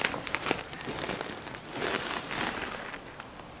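Scattered light clicks and small rustles from a laptop's trackpad and keys being worked, over a steady hiss of room noise.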